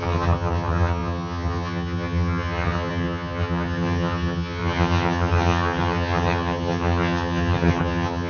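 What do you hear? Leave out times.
Wind rushing over an action camera's microphone and mountain bike tyres rolling over grass and dirt on a downhill run, a dense rumbling noise.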